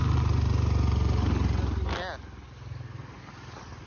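Royal Enfield Bullet 350's single-cylinder engine through an aftermarket 'Mini Punjab' silencer, held on the throttle with a loud, rapid exhaust beat. The throttle is let off about two seconds in, and the exhaust drops to a much quieter, lower beat.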